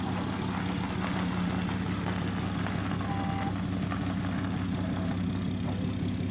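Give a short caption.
Tow truck's engine running as it pulls in and backs up with a Jeep in tow on wheel dollies, growing steadily louder as it comes closer.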